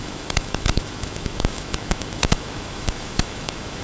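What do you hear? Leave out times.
Steady hiss broken by about a dozen irregular sharp clicks, some coming in quick clusters of two or three.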